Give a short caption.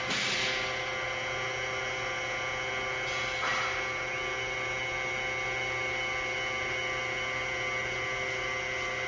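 Harig EZ Surf II CNC surface grinder running.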